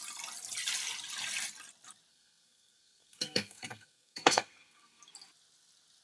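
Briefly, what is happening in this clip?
A wet cloth pouch of soaked chili powder, garlic and ginger being squeezed and kneaded in a steel bowl of kimchi brine: liquid squelching, splashing and dripping back into the bowl.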